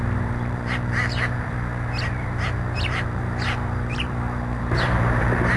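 Small songbirds chirping at a seed feeder: a string of short, high chirps, each falling in pitch, about two a second, starting about a second in. A steady low hum and hiss run underneath and grow louder near the end.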